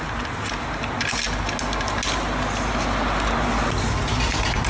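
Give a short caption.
Metal clicks and rattles from an engine's timing chain and guides being handled and fitted.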